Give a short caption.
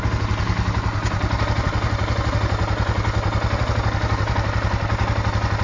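Royal Enfield Himalayan's 411 cc single-cylinder engine idling steadily, in gear on its stand with the rear wheel and chain turning.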